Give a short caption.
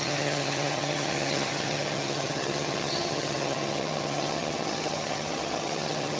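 CNC router machinery running, a steady mechanical drone with several steady pitched hums under a hiss.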